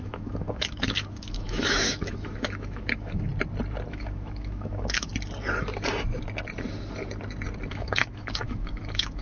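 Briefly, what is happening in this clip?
Eating sounds from chewing and biting braised pig snout: a string of sharp clicks and smacks.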